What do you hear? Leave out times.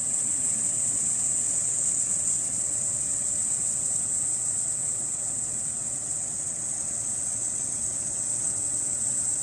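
Cicadas shrilling loudly in a steady, high-pitched drone.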